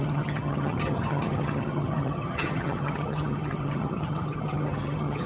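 Thick curry in a large kadai simmering on a gas burner: a steady bubbling rush, with the metal ladle clicking against the pan twice.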